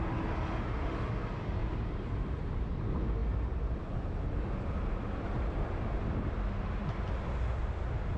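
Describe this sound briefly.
Road traffic noise heard from a moving bicycle: a loud, continuous wash of passing vehicles.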